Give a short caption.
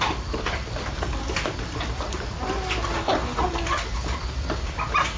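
A flock of domestic chickens clucking softly while feeding, with scattered sharp taps of beaks pecking at a plastic feed tray.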